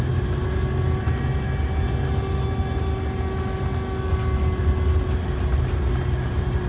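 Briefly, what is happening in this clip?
Coach running through city traffic, heard from inside the cabin: a steady low engine rumble with a drivetrain whine that climbs slowly in pitch.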